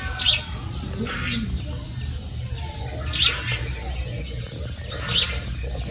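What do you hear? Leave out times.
Small birds chirping over and over, with four louder, sharper calls spread through, over a steady low outdoor background rumble.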